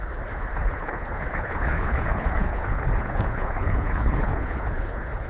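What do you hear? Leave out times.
Gusty wind buffeting the microphone.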